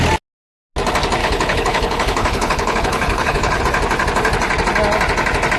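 Tractor diesel engine running loudly for the first half-second, then cut off by a brief gap of silence, after which it idles with a rapid, even chugging beat.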